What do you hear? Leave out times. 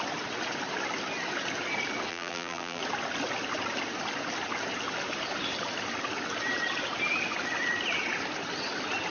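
Steady running water, like a trickling stream, with small bright splashes or chirps scattered through it.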